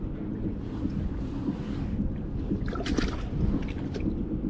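Steady low rumble of wind buffeting the microphone over rushing river water, with a short cluster of sharp clicks about three seconds in.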